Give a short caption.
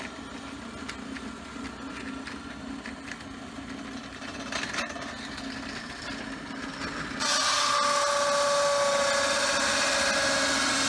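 Drill press motor running.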